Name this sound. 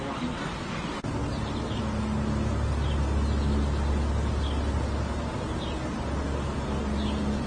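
bird wings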